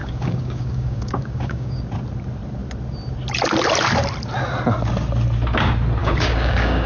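A largemouth bass splashes once at the side of a small boat as it kicks free of the hand releasing it, about halfway through. Afterwards a low steady hum with a few scattered clicks and knocks.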